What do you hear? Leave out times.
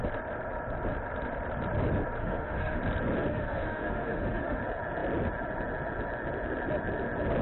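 Wind and road noise from riding a bicycle, picked up by a bike-mounted camera, with a steady whine of several tones underneath.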